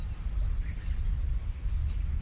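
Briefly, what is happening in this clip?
Insects droning steadily at a high pitch, with short chirps repeated in quick little groups and a few scattered bird calls, over a low steady rumble.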